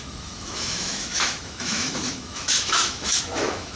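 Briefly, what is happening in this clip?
Putty knife scraping and clicking against a hand trowel and the fibre-cement ceiling board as joint compound is spread over the board seams: short, irregular strokes, some with a light knock.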